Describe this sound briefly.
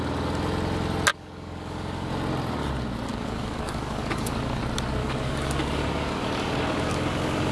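A car engine running as the vehicle moves off.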